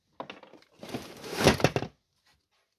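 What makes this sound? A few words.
ratchet wrench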